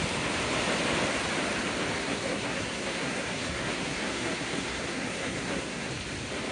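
Ocean surf washing in over beach rocks: a steady rushing hiss that eases slightly over the seconds.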